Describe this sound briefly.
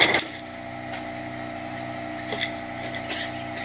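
Load Master Legacy rear-loader garbage truck compacting trash in its hopper: loud cracking and crunching as the load is crushed.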